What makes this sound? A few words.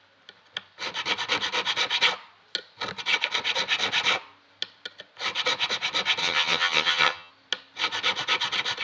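fret file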